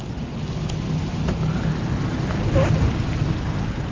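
Steady low hum of a meeting room, with a few faint clicks from a laptop keyboard as the slide is advanced.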